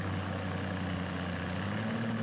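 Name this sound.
tractor engine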